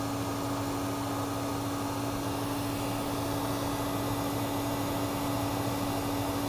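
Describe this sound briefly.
DIY CNC router milling a circuit board: the spindle motor runs steadily throughout.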